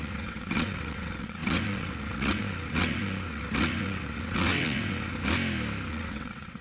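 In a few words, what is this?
motorcycle engine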